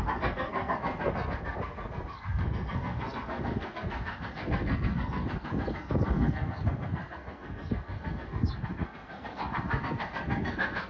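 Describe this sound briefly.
Steam-hauled train running.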